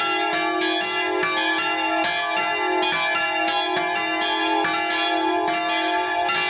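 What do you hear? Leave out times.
Swinging church bells, a tuned set of three (d''–f''–g♯'') cast by the Fischer foundry of Trnava, ringing together in a steady peal of overlapping strikes with long ringing tones. They are heard close up from inside the belfry.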